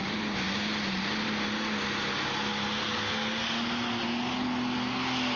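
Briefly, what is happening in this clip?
Super stock pulling tractor's diesel engine running flat out under load while pulling the sled, a loud steady note over a dense roar of tyres and track.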